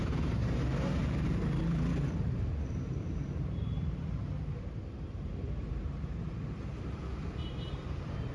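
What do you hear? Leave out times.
Road traffic: motor vehicles running past on a town street, with a steady low rumble.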